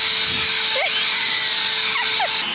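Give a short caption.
EGO cordless battery leaf blower running steadily: a loud rush of air with a constant whine.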